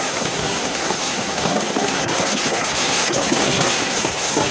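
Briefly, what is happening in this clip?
Military helicopters running on the ground with rotors turning, a UH-60JA Black Hawk and a CH-47JA Chinook: a steady rush of rotor and turbine noise.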